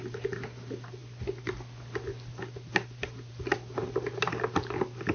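Hand screwdriver driving a speaker's mounting screw into its cabinet: a run of small, irregular clicks and creaks over a faint steady hum.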